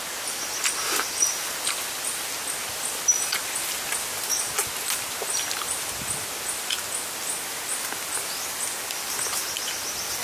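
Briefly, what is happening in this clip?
Chewing and lip-smacking clicks of someone eating roast chicken, at irregular intervals.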